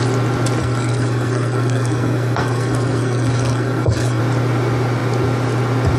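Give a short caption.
A spoon stirring a thick, wet chicken-and-rice casserole mixture in a stainless steel mixing bowl, squishing steadily, with sharp clinks now and then as the spoon strikes the side of the bowl. A steady low hum runs underneath.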